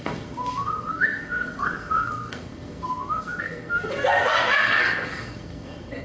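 Two runs of short whistled notes, each stepping upward in pitch, followed by a burst of audience laughter about four seconds in.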